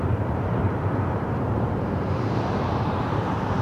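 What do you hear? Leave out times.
Distant jet aircraft noise.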